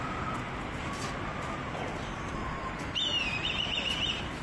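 A bird calls once about three seconds in: a quick, high chattering run of notes lasting about a second, over a steady outdoor background noise.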